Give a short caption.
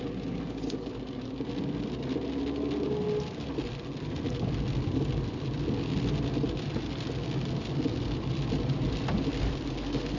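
Car driving in heavy rain, heard from inside the cabin: steady engine and wet-tyre road noise with rain beating on the windshield.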